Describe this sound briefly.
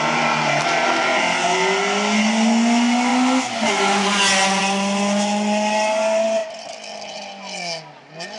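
Rally car engine accelerating hard.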